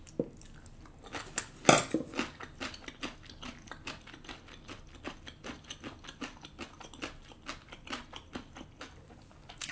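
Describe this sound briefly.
Close-miked chewing and wet mouth sounds of someone eating spicy black bean rice cakes and noodles.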